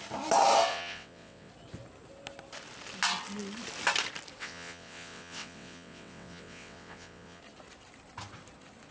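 A steel plate clattering and a plastic bag rustling in a few short bursts, the loudest about half a second in and two more sharp ones around three and a half seconds in, then only faint handling clicks.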